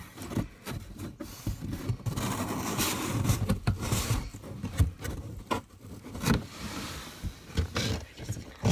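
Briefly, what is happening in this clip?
Cardboard box flaps being pushed and scraped from inside the box, with rustling and irregular sharp knocks and thumps against the cardboard as the flaps refuse to close all the way.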